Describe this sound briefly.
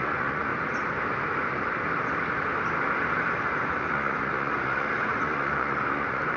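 Steady din of distant city traffic, an even rushing noise with no single vehicle standing out.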